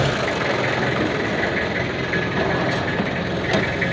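Pickup truck engine idling steadily close by, with two faint clicks about three seconds in.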